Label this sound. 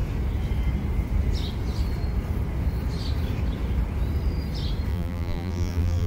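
bird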